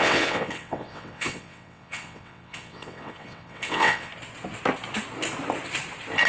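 Unboxing handling noise: plastic wrapping rustling at first, then scattered clicks and knocks as a cardboard box and small parts are moved on a table, with the loudest knock near the end.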